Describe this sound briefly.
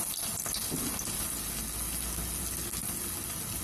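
A lauki (bottle gourd) kofta dropped into hot oil and deep-frying.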